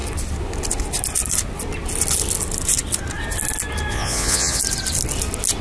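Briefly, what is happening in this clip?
Dry leaves and papery roots crackling and snapping as fingers pick them off the stem of an Echeveria elegans offset, in short irregular crisp clicks.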